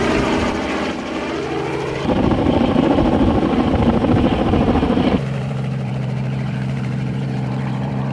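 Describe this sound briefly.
Helicopter hovering close overhead while lifting a sling load: a steady rotor and engine drone with a loud rush of rotor wash.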